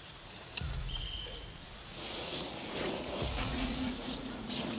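Rainforest insects chorusing: a steady high-pitched buzzing, with a low rumble coming and going underneath.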